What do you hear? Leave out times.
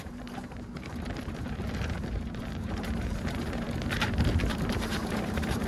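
Alpine mountain coaster sled running fast down its steel rail track.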